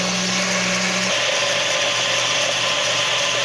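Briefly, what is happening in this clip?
Countertop blender running, mixing chocolate cake batter: a loud steady motor hum with churning.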